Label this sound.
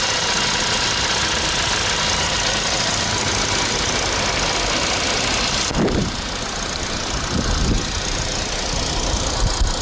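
car engine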